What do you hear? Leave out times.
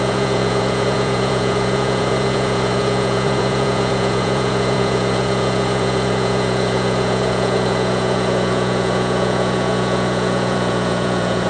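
Yamaha MT-09's inline three-cylinder engine running steadily on the road, with wind and road noise.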